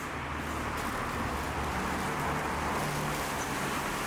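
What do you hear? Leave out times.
Steady road traffic noise.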